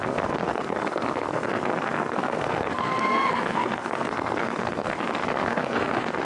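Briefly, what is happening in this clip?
Tige RZR tow boat running steadily at skiing speed, its engine mixed with wind on the microphone and the rush of water.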